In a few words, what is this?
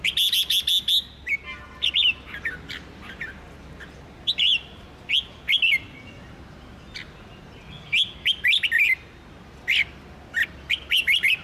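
bulbul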